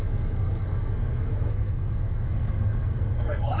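The car's LQ4 6.0-litre V8 engine is running steadily at cruise, heard from inside the cabin as a constant low drone with no revving.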